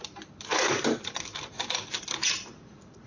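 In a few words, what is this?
cordless drill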